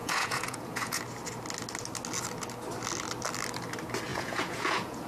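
Handling noise from hands moving close to the microphone: a loud rustle about a quarter second in, then scattered light clicks and rustles.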